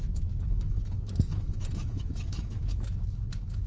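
Car rolling over a gravel drive, heard from inside the cabin: a steady low rumble with a constant crackle of small stones under the tyres, and one brief knock about one and a half seconds in.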